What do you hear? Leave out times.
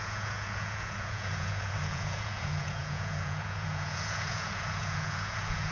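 Claas Jaguar 870 self-propelled forage harvester cutting grass silage, its engine and chopper running with a steady drone together with the tractor hauling the trailer alongside. The sound slowly grows fainter as the machines move away.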